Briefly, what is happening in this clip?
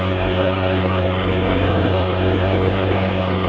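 Alfa Romeo GT's 3.2-litre V6 idling steadily with a misfire.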